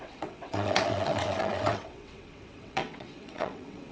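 Domestic electric sewing machine stitching a seam in a short burst of just over a second, starting about a second in and stopping, with its steady motor hum and rapid needle rhythm. A few separate sharp clicks come before and after the burst.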